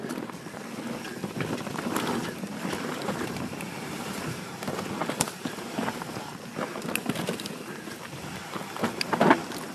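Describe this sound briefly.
Santa Cruz Bronson full-suspension mountain bike descending a dirt singletrack: steady tyre noise on the dirt with frequent rattles and knocks from the bike over bumps.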